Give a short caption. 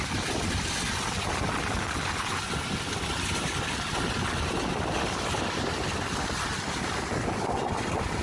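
Kubota DC70 combine harvester's diesel engine running steadily as it cuts lodged rice, with wind buffeting the microphone in gusts.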